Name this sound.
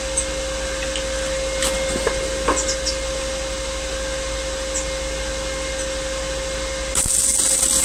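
arc welder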